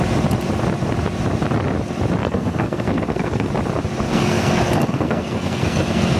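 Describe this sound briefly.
Small boat's engine running steadily underway, with wind buffeting the microphone.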